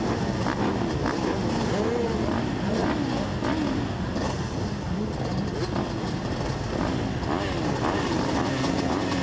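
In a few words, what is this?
motorcycle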